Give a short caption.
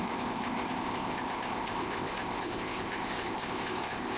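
Tractor engine running steadily under load as a tractor-mounted Sitara vertical conveyor reaper cuts standing wheat. It makes a continuous, even mechanical noise with no pauses.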